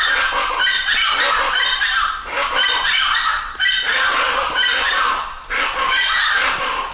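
Plain chachalacas calling: harsh, raucous squawks repeated about twice a second without a break.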